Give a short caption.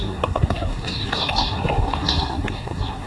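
Small birds chirping repeatedly in short high calls, with a few light clicks. Later, beer is poured from a bottle into a glass.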